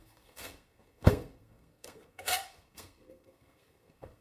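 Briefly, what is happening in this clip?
Sheet-metal cover of an avionics transponder case being lifted off and fitted back by hand, giving irregular metallic clicks and rattles.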